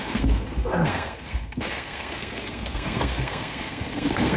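Black plastic trash bags rustling and crinkling as they are shoved and pulled about, with irregular bumps of handling.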